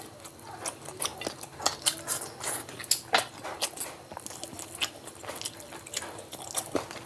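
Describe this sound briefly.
Close-miked eating sounds: a man chewing curry and rice with wet, irregular mouth clicks and lip smacks.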